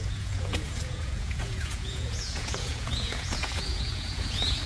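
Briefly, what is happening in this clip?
Birds chirping repeatedly in short rising and falling calls, with scattered sharp ticks and a low steady rumble underneath.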